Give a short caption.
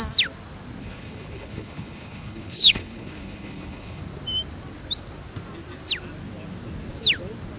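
Sheepdog handler's whistle commands to a working Border Collie: a run of high, sharp whistle notes. A quick burst of short pips comes first.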